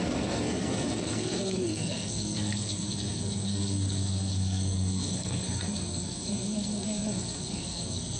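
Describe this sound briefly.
Tropical rainforest ambience.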